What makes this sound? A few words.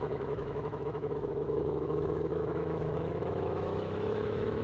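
boat engine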